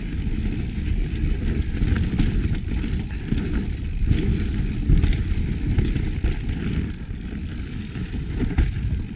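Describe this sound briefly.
Kona Process 153 full-suspension mountain bike descending a dirt singletrack: tyres running over dirt and roots, with a steady stream of rattles and knocks as the bike hits bumps.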